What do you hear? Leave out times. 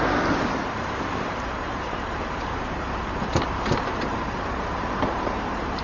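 A car drives up and pulls to a stop.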